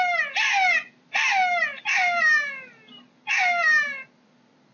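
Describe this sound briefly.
Jackal calling: short, high wailing cries, each sliding steeply down in pitch, in quick bouts of three to five with brief pauses between bouts.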